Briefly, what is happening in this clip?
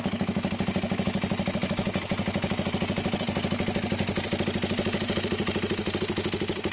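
Yamaha YFZ450's single-cylinder four-stroke engine, freshly installed, running through an NMotion full aftermarket exhaust system. It idles steadily for about half the time.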